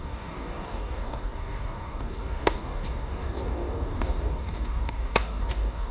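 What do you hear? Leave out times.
Tennis rally.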